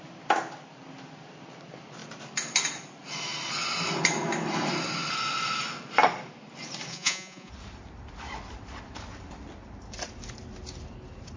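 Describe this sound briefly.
Irregular metal clanks, knocks and rattles of steel workshop gear being handled: a lathe chuck being loosened and a lifting chain being rigged.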